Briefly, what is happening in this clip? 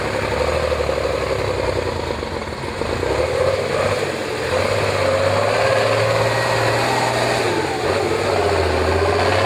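Praga V3S trial truck's diesel engine revving hard under heavy load as it climbs steep sand slopes, its pitch rising and falling with the throttle.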